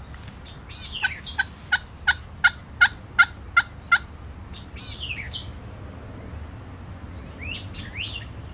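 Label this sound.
turkey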